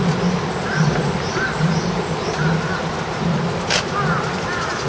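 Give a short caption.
A low buzzing hum that swells and fades throughout, with short, faint, high chirps repeated over it and a few sharp clicks.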